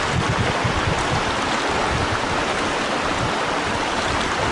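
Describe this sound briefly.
A steady, even rushing noise.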